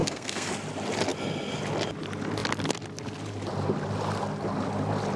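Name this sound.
boat motor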